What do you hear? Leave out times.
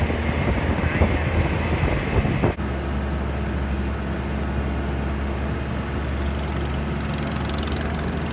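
Wooden motorboat's engine running at a steady drone under the rush of water and wind.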